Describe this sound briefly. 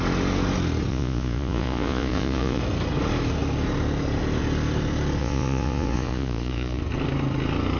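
Kawasaki four-wheeler (ATV) engine running while being ridden, its pitch rising and falling as the throttle is opened and eased.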